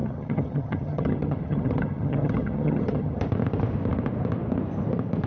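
Fireworks display: aerial shells bursting in a rapid, unbroken run of sharp bangs, several a second, overlapping one another.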